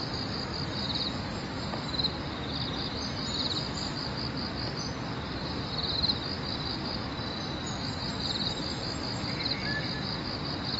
水牆, 桃米里Puli Township - Sound of insects
Sound of insects, Bird sounds, Traffic Sound
Zoom H2n MS+XY
Nantou County, Puli Township, 水上巷, 21 April 2016